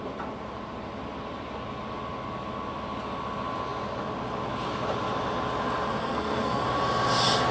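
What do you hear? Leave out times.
Class 67 diesel locomotive hauling a rake of Pullman coaches passes on the line.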